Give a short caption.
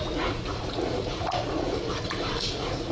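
Spoon stirring milk mixed with maida flour, clinking sharply against the vessel a few times over a faint steady hum.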